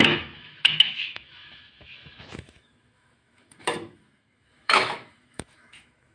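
Several sharp clatters and knocks of kitchen containers and utensils being handled as the ghee is fetched. A faint steady hiss stops about two and a half seconds in.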